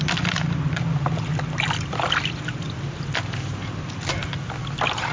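Light rustles and taps as fresh herbs and vegetables are handled and laid on a woven bamboo basket, over a steady low motor-like hum.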